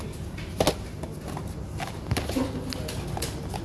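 A few light knocks and taps as small cardboard snack boxes are handled and put into a plastic shopping basket, over a steady background murmur.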